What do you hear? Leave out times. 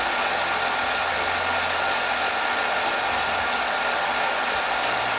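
Steady, loud rushing noise that holds an even level throughout, with a faint high tone running through it.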